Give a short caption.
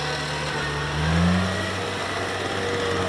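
Kubota DC-70 combine harvester running steadily as it crawls on its tracks through a muddy rice paddy.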